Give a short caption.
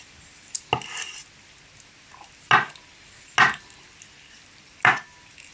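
Kitchen knife chopping boiled eggs on a wooden cutting board.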